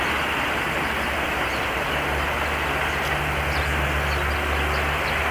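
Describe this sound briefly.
Steady outdoor background hiss with small birds chirping now and then.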